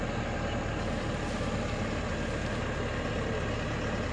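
Vehicle engine running steadily, a constant low hum.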